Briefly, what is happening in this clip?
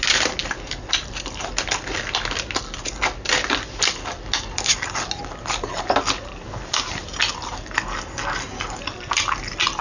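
Close-up eating sounds.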